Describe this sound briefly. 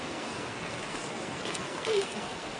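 Swift, high mountain river water rushing steadily over rocks.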